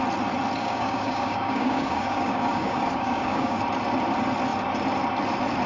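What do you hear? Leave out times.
A few clicks and knocks.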